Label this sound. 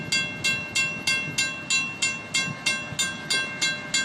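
crossing bell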